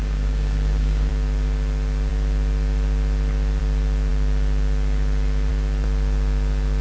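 Steady electrical mains hum with a buzzing row of overtones over faint hiss.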